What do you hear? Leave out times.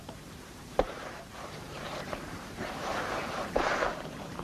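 A series of sharp cracks and knocks in clusters.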